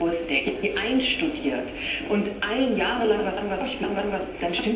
berlin, friedelstraße: das büro - the city, the country & me: television interference
television interference while watching tv. the next day the newspaper reported that the central clock system of the public television station was broken. for more than 30 minutes the problem could not be solved.
the city, the country & me: february 13, 2015